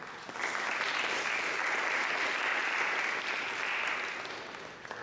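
Audience applauding after a talk. The clapping starts suddenly, grows fuller about half a second in, then fades off near the end.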